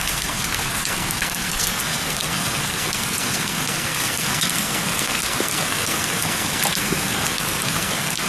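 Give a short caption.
Heavy rain falling steadily, with frequent sharp taps of single drops striking close by.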